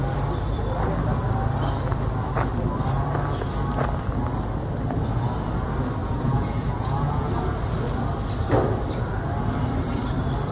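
Rural pasture ambience: a steady high insect buzz over a low rumble, with a few soft footfalls from someone walking through the grass.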